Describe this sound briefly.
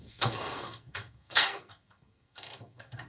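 Intermittent rustling and clunks of paper and craft tools being handled.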